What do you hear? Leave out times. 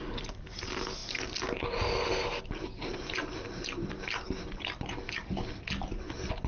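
Close-up wet eating sounds: fingers squishing rice into oily mutton curry gravy on a plate, and open chewing of rice and mutton. The sound is a steady run of short wet clicks and smacks.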